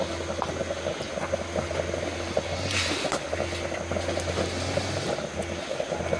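Open wood cooking fire with covered pots on it, crackling and simmering in a dense run of small ticks and pops, with one sharp snap about three seconds in.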